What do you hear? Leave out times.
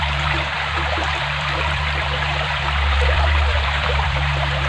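Shallow rocky stream flowing steadily, water trickling and splashing over stones, with a steady low rumble underneath.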